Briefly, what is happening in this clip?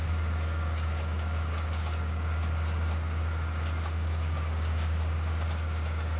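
Tractor engine running steadily at a constant speed with a loud, even low drone while pulling a side-delivery hay rake, with light clicking and rattling from the rake.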